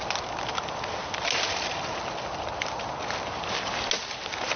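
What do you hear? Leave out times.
Small sticks being snapped by hand: a dozen or so sharp, separate cracks at uneven intervals.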